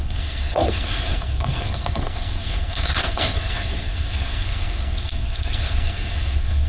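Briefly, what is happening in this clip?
Scattered light knocks and clicks of small objects being handled on a wooden workbench.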